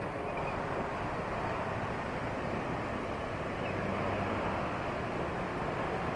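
Steady road noise from riding a scooter in dense motorcycle traffic: engines, tyres on a wet road and wind on the microphone blending into one rush. It grows a little louder about half a second in as the traffic moves off.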